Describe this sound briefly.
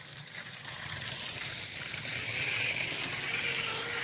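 Motorised Lego train rolling past close by on plastic track.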